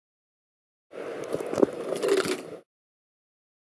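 A short burst of noise with crackles and one sharp click, cut in and out abruptly and lasting under two seconds: a cup of near-boiling water being flung into the air in bitter cold.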